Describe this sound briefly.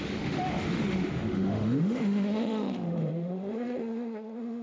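A series of rally cars, among them a Citroën DS3 R5, a Citroën C2 and a Škoda Fabia, passing at speed one after another on a gravel stage. Their engines rev hard, with pitch climbing and dropping sharply through gear changes and throttle lifts, over the hiss of loose gravel and dirt thrown up by the tyres. The sound breaks off abruptly several times as one car gives way to the next.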